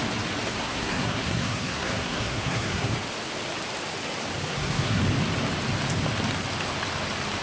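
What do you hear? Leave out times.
Heavy rain pouring steadily.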